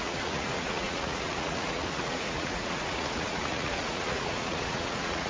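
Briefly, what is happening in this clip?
Waterfall rushing: a steady, even wash of falling water with no breaks or changes.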